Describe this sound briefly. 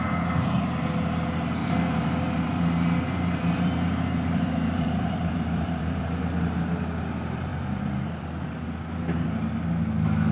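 Diesel engine of a Kobelco SK200 excavator working as it digs sand and loads it into a dump truck.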